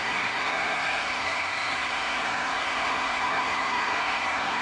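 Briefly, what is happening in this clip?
DeWalt variable-speed rotary polisher running steadily with a whine, its cutting buff working the metal of a car wheel during the cut stage of polishing.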